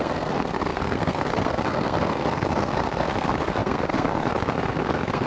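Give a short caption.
Rain pattering on a clear plastic umbrella.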